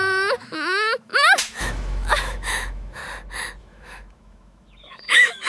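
A baby crying: a long high wail that breaks into short rising cries, then a run of quick breathy gasps about three a second over a low rumble, with the crying starting again near the end.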